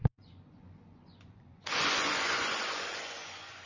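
A power tool cutting wood: a loud, even hissing noise that starts abruptly about two seconds in and slowly fades away. A short sharp knock comes just before it, near the start.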